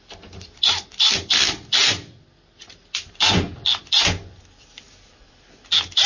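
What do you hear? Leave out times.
Cordless brushless driver setting a sheet-metal screw into a washing machine's valve bracket: a couple of light clicks.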